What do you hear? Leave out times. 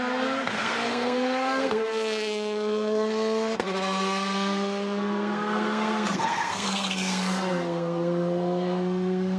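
Rally car engines at full throttle, one car after another. The engine note climbs and drops back in steps at each gearshift.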